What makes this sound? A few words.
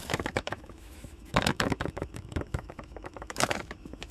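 plastic bag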